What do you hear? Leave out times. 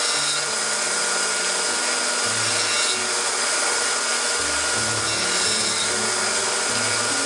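1908 Fay & Egan table saw running, its spinning blade giving a steady whine while it cuts wooden brake blocks.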